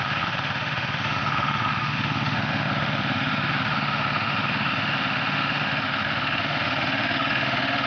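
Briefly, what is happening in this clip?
Single-cylinder diesel engine of a two-wheel hand tractor running steadily under load as it pulls cage wheels and a harrow through a flooded rice paddy.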